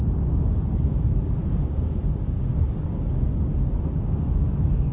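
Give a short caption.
Steady in-cabin road noise of a car driving on a rain-soaked road: low engine and tyre rumble with the hiss of wet pavement and rain on the windshield.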